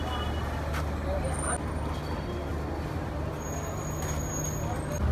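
Street traffic noise with the low steady hum of a vehicle engine, which grows louder about four and a half seconds in.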